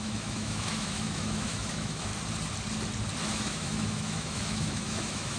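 A boat's motor running with a steady low hum, under wind rushing across the microphone and the wash of choppy water.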